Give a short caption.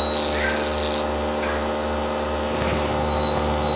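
CO2 fractional laser machine humming steadily.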